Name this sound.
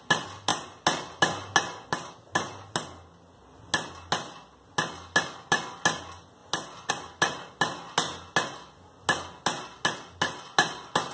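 hammer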